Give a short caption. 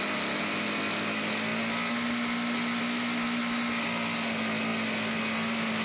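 Evolution 20GX two-stroke gasoline model-airplane engine running steadily on a break-in run, turning its propeller.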